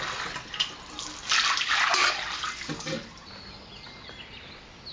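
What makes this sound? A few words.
water tap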